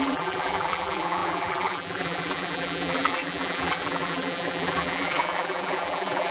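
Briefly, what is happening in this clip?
Benchtop scroll saw running and cutting thin plywood: a steady motor hum under the rasp of the reciprocating blade through the wood. The rasp comes and goes as the piece is fed and turned.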